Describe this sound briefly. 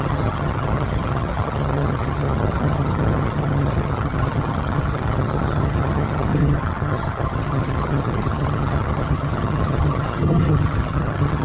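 Steady low rumble of idling engines.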